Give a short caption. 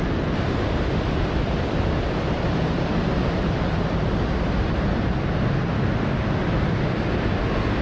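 Steady rushing noise of wind buffeting the microphone over ocean surf, with no distinct events.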